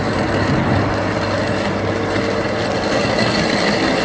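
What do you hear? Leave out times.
Husqvarna Automower 315 robotic mower running over the lawn with its cutting blade spinning.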